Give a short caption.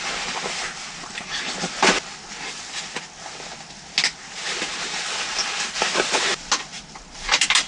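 Person shifting about and handling gear inside a pickup's cab.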